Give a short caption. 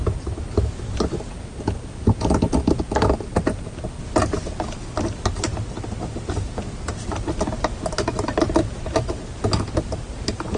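Repeated small clicks, knocks and rattles of a large magnifying glass on a jointed metal arm being handled and positioned.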